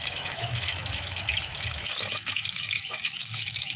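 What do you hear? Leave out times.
Cooking oil poured from a plastic bottle into a metal wok over a wood fire.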